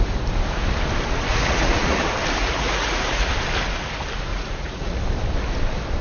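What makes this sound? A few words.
surf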